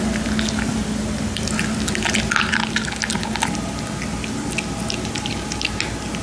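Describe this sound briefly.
Maltese puppy chewing dry kibble from a hand.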